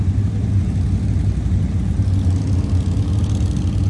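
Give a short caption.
ATV engine running at a steady speed, a low, even drone.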